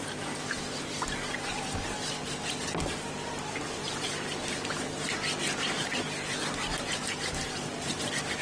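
Hands rubbing wet soil over a common snapping turtle's shell in a tub of muddy water: faint sloshing and scratchy rubbing over a low steady hum, with one sharp knock about two and a half seconds in.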